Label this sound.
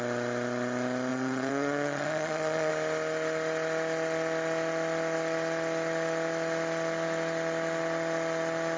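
fire pump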